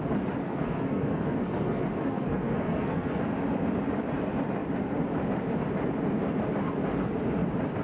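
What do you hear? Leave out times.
Long freight train of open-top gondola wagons rolling past at steady speed: continuous rolling noise of steel wheels on rails.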